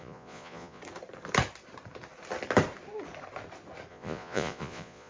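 Cardboard delivery box being opened and handled: packaging rustling and crinkling, broken by a few sharp knocks, the loudest about one and two and a half seconds in.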